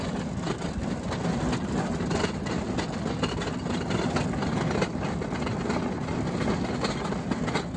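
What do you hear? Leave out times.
The engine of a narrow-gauge rail vehicle running steadily as it pushes a loaded wagon slowly along rough track, with scattered clicks and knocks from the wheels and load.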